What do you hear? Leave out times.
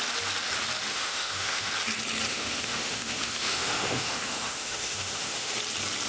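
Chicken pieces in masala sizzling steadily in a non-stick frying pan over a low flame, stirred and turned with a spatula as they are browned (bhuna).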